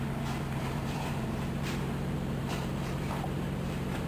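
Footsteps crunching on crushed stone at a walking pace, about one step every 0.7 s, over a steady low mechanical hum.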